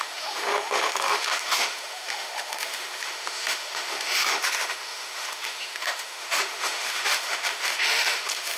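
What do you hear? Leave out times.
A blade slitting packing tape and cardboard on a shipping box.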